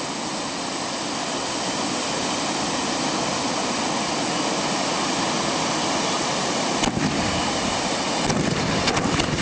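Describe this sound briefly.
Many hand-held bamboo tube fireworks (tezutsu hanabi) spraying sparks at once: a loud, steady rushing hiss.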